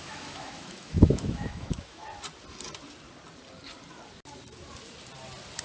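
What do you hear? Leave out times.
Raw marinated meat being threaded onto metal kebab skewers: wet squelching of the meat and clicks of the steel skewer.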